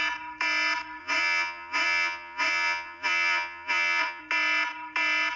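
An alarm beeping over and over, an even pitched beep about three times every two seconds, each starting sharply and fading away.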